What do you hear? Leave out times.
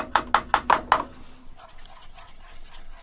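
Cake mixture being beaten in a stainless steel saucepan.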